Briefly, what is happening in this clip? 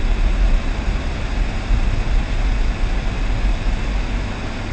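Steady low rumble of a car driving slowly on a residential road, road and engine noise picked up by a dashcam inside the car.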